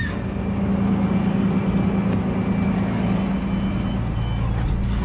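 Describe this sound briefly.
Rollback tow truck's engine and road noise heard from inside the cab while driving, steady throughout.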